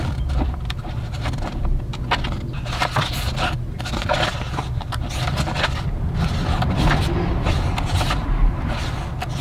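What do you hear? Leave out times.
Paper rustling as the pages of a large paperback coloring book are turned one after another, in a run of short rustles.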